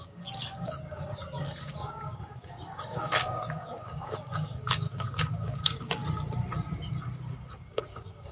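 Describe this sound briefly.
Mouth sounds of eating adobo chicken feet: wet chewing and sucking with many small sharp clicks.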